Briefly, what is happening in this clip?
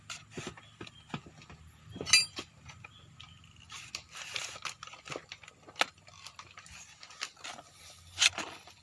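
Hand work on a PC200 excavator boom-cylinder piston and its new seal, with plastic raffia string being wound round and pulled tight to ease the seal into its groove. Scattered small clicks, rustles and scrapes.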